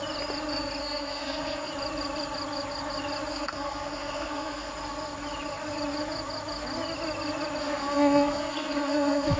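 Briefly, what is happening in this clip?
Honeybees buzzing.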